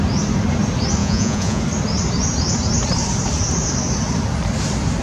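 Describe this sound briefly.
Outdoor ambience.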